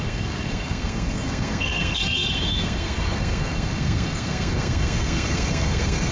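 Road traffic running steadily, a low rumble of car engines and tyres, with a brief high vehicle horn toot about two seconds in.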